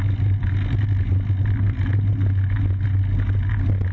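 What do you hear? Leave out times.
Loud, steady low rumble of wind and riding vibration picked up by a bicycle-seat-mounted GoPro Hero 2 action camera while the bike rolls along at speed, with no let-up.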